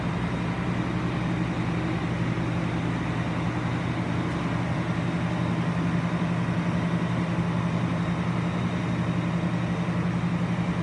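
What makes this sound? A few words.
combine harvester engine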